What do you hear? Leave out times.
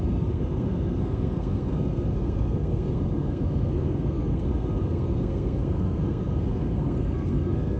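Steady low rumble of an Airbus A320-family jet airliner in flight, heard inside the cabin: engine and airflow noise with faint, even whining tones above it.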